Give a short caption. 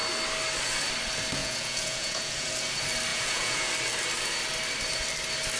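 Gray Shark vacuum running steadily while picking up a scattered mess-test mix, with a steady whine and an uneven crackle of debris.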